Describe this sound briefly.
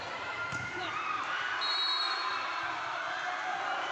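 Volleyball rallies in a sports hall: the ball is struck and hits the floor with sharp smacks, while a crowd of young spectators shouts and cheers without a break.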